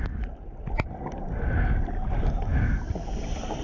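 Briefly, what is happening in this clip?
Underwater noise picked up by an action camera in its waterproof housing.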